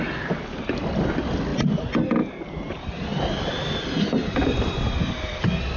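Wind and boat noise on an aluminium fishing boat, with several sharp knocks as a freshly caught halibut is lifted over the rail and lands on the metal deck.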